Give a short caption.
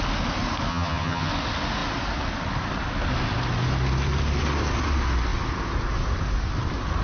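Road traffic: cars passing on the street one after another, each swelling and fading as a hiss.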